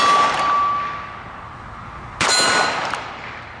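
Two shots from a .22 LR single-action revolver, each followed at once by a steel target ringing from the hit. The first comes at the start and the second about two and a half seconds in; each ring fades over about a second.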